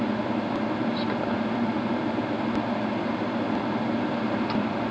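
Steady mechanical hum like a running fan or air-handling unit, with a few faint clicks.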